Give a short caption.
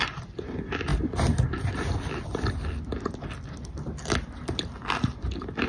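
Close-up chewing of microwave-baked cornstarch: repeated bites and a soft, airy crunch.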